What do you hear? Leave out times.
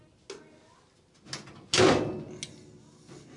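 Sheet-metal access panel of an old furnace being worked loose and pulled off by hand.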